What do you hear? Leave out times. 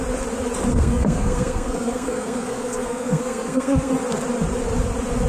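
Honeybees buzzing in a steady hum around an open hive, with single bees flying close past and their pitch sliding up and down. Scattered wooden knocks as hive frames are handled.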